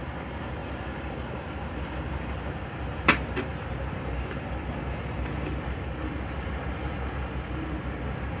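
Steady rumble and hiss of boat traffic, with a sharp knock about three seconds in and a fainter one just after.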